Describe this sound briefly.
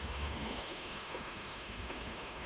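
Chicken, onion and green beans sizzling in a frying pan as a wooden spatula stirs them.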